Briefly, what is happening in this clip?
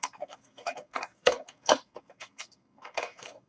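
Trading-card pack wrappers crinkling and being torn open by hand, in irregular bursts of crackling with quiet gaps between them.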